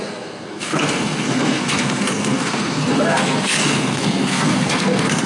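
Horizontal flow packing machine wrapping cleaning sponges: a steady mechanical clatter with several sharp clicks and knocks. It starts up about half a second in and drops away near the end.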